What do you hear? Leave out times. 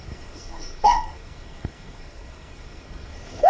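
Sleeping mixed-breed dog sleep-talking while it dreams.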